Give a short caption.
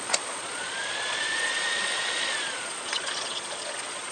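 A drink being poured from a can into a glass, faint.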